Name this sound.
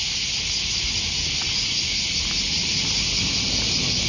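cicadas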